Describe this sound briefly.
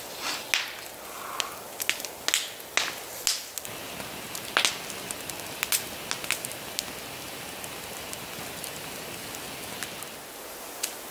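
Wood campfire crackling.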